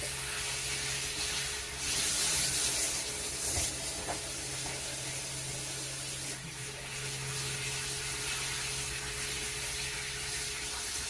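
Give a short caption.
Kitchen sink tap running as hands are washed.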